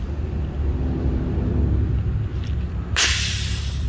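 A compression tester's pressure-release valve hisses sharply for just under a second, about three seconds in, bleeding off the held reading of about 170 psi on the last cylinder. A steady low hum runs underneath.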